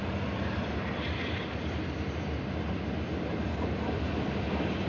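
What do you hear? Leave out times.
Diesel-electric locomotives running under power.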